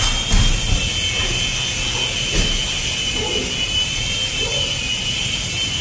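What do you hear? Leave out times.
Small electric motor and propeller of an indoor remote-control toy airplane spinning up.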